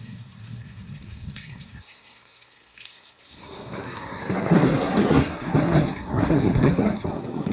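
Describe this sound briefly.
Steady rain falling during a thunderstorm.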